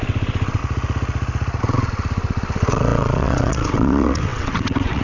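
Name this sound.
motorcycle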